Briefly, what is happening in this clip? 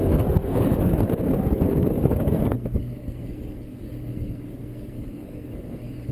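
Evinrude E-Tec 135 H.O. two-stroke outboard running the boat at speed, half buried under heavy wind buffeting on the microphone and rushing water.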